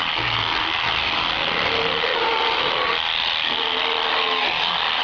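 Electric sheep-shearing machine running steadily: a hanging motor drives the handpiece through a flexible shaft while its comb and cutter clip through the fleece.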